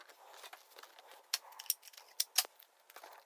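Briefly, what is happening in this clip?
Hands handling thin card and double-sided tape: faint paper rustling and crinkling.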